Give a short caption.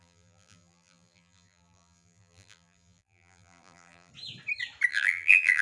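Yellow-vented bulbul singing.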